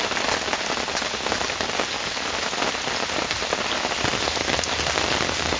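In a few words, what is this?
rain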